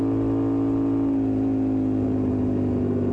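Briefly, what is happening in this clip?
2008 Suzuki SV650S's V-twin engine pulling hard through the gears.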